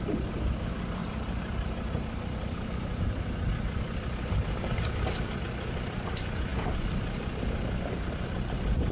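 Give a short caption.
Off-road 4x4 being driven.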